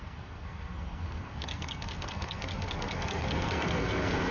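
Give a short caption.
Siemens Vectron electric freight locomotive hauling an intermodal train approaching and passing close by.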